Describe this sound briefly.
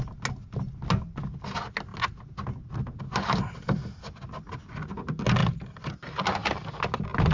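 Plastic door trim panel of a 2013 Honda Fit being pried off its retaining clips with a plastic trim tool: a run of clicks, knocks and pops.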